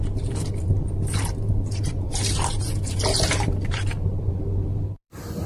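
Plastic packaging crinkling and crackling in a few irregular bursts as a seasoning is added to the pot, over a low steady hum; the sound cuts off abruptly near the end.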